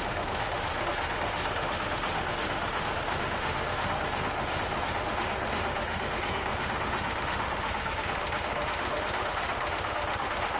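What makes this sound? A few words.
tractor engine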